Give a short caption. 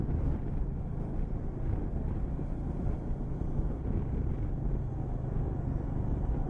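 Motorcycle engine running steadily while riding along a road in traffic.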